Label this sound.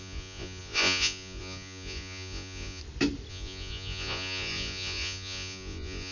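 staple gun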